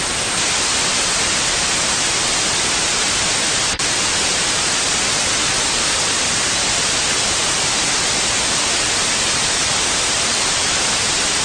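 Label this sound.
static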